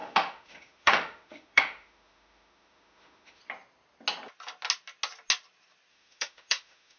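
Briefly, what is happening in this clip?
Small pieces of pallet-wood board being set down, shifted and knocked together on a wooden workbench.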